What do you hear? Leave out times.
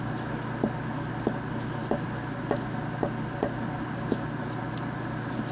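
Hands gluing and pressing paper scraps with a glue stick on a cutting mat.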